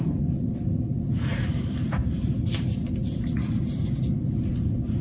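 Steady low hum of room tone, with a few faint scratches and clicks from a pen and paper.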